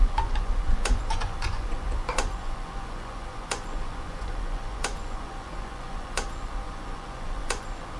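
Power Wizard PW18000 electric fence charger pulsing on its half-power setting, a sharp tick with each high-voltage pulse, eight of them about 1.35 seconds apart.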